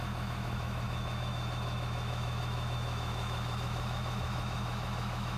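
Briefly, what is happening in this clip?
2000 Ford service truck's diesel engine idling steadily.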